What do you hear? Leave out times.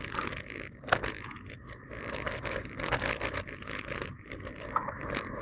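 Riding noise of a bicycle picked up by a camera mounted on the bike.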